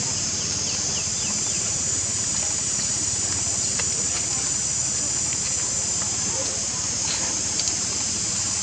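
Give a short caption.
Steady high-pitched chorus of insects chirring.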